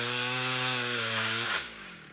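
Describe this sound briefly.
Chainsaw in a chainsaw mill ripping through an oak stump, the engine running hard under load with its pitch wavering as it cuts.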